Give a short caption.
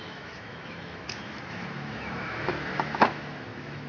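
Cut sign-letter pieces of thin sheet panel clicking and clinking as they are handled and set down on a plastic stool: a scatter of sharp clicks.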